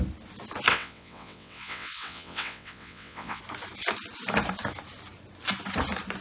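Paper worksheets being handled and rustled: faint, irregular rustles and small clicks with short quiet gaps between them.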